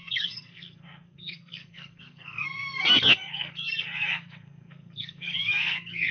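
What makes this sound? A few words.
parrot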